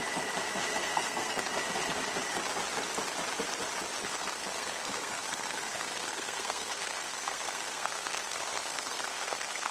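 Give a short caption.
Heavy rain pouring down on a flooded street and lawns, a steady hiss.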